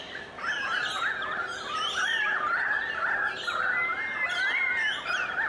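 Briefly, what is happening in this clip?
A large flock of currawongs calling to each other: many gliding, overlapping calls at once in a continuous chorus.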